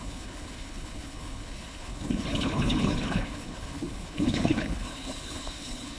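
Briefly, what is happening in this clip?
Scuba diver breathing through a regulator underwater.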